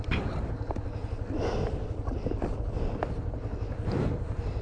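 Wind buffeting the microphone, with rustling, scraping and small clicks as a motorcycle tank bag is unzipped and rummaged through.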